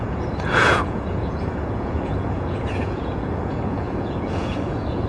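Steady background hiss of outdoor ambience, with one short breathy burst about half a second in and a couple of faint bird chirps later.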